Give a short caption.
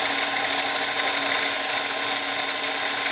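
Harbor Freight mini lathe parting off G5 titanium with a high-speed steel parting blade at slow spindle speed, the tool pushed hard into the cut.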